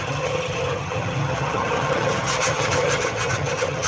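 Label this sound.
grinder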